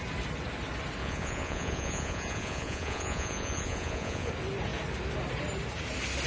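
Wet city street ambience: steady traffic noise from cars and a bus on rain-soaked road, with indistinct voices of passers-by. A hiss swells near the end.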